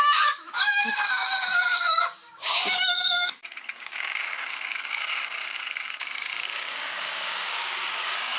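White cockatoo giving three loud, wavering screeching calls, one after another. About three and a half seconds in they cut off suddenly and give way to a steady, quieter hiss.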